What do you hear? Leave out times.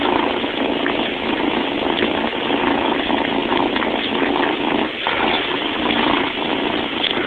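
A pet cat chewing on carpet pile up close, purring steadily and faintly.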